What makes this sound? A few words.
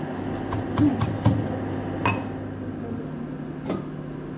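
mortar and pestle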